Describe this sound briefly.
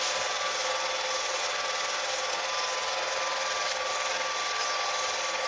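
Home-movie film projector running: a steady mechanical whir with a constant hum.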